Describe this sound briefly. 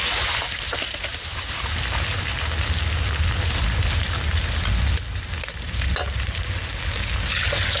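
Chopped garlic and red chillies sizzling in hot oil in a steel wok, stirred with a metal spoon, with a few sharp clicks of the spoon against the pan.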